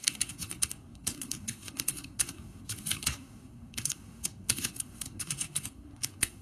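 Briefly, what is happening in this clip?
Typing on a Vortex Core compact mechanical keyboard with clicky Cherry MX Blue switches: rapid keystroke clicks in uneven runs.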